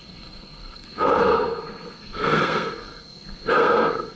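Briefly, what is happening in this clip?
A person breathing hard, out of breath.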